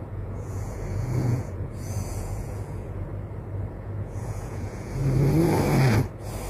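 A sleeping child snoring: a short, soft snore about a second in, then a longer, louder snore past the middle that stops abruptly.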